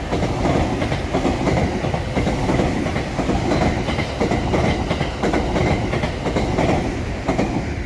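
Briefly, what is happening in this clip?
JR West Thunderbird limited express electric train running through the station.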